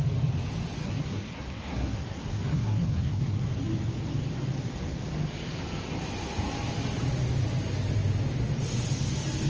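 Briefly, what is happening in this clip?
Log flume ride boat travelling along its water channel.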